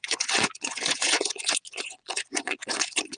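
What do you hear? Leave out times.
Shiny foil blind bag of a Funko Mystery Mini crinkling and rustling in the hands as it is worked open, a quick irregular run of small crackles.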